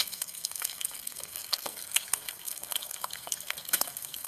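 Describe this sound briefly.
An egg frying in hot oil in a small pan: a steady sizzle full of sharp pops and crackles.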